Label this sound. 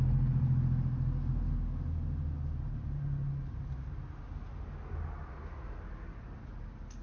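rumble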